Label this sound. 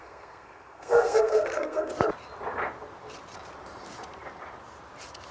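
dog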